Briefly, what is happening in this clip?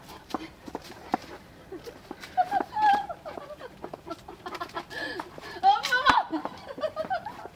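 Large dogs panting and moving about close by as they jump up on a person, with many short clicks and knocks and brief bits of a woman's voice.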